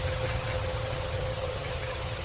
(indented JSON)
{
  "title": "Srem, Municipal Ecologic Park of Wlodzimierz Puchalski, swamps - wind in rushes",
  "date": "2012-08-12 11:15:00",
  "description": "wind moving tall rushes",
  "latitude": "52.09",
  "longitude": "17.01",
  "altitude": "71",
  "timezone": "Europe/Warsaw"
}